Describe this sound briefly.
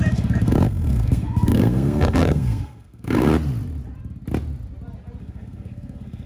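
Yamaha TMAX 530 parallel-twin engine running loud through its exhaust. It is revved in several blips.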